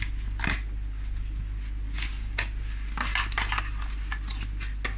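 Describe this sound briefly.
Gloved hands handling a plastic Playmobil dragon figure: scattered light plastic clicks and taps.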